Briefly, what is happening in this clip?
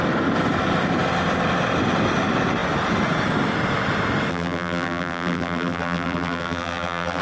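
Farm tractor's diesel engine running hard under load, hauling a trailer of rice sacks through deep mud. The sound is steady and loud.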